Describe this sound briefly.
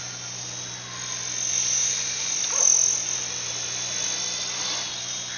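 Home-made sub-micro collective-pitch RC helicopter in flight, its small electric motor and rotor giving a continuous high whine that rises and falls in pitch as the throttle and pitch change.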